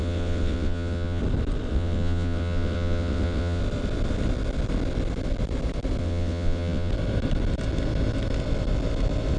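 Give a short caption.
Honda NC750X's parallel-twin engine running steadily while riding, with heavy wind buffeting on the microphone.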